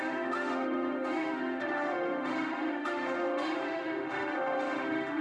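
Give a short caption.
Church bells ringing a peal, stroke after stroke overlapping into a continuous ringing.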